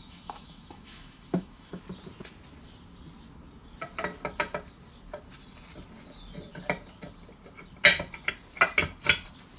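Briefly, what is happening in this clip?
Soft rubbing of a cloth wiping the inside of a small aluminium engine crankcase.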